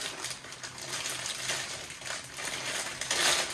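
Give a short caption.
Clear plastic packaging crinkling and rustling as it is pulled off a Benelli M4 shotgun barrel, in several short bursts.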